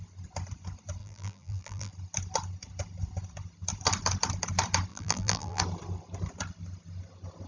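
Typing on a computer keyboard: irregular runs of key clicks with short pauses, the quickest run about four seconds in, over a steady low hum.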